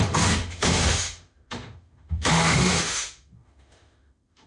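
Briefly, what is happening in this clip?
Power drill driving screws to fix a sliding door's bottom track.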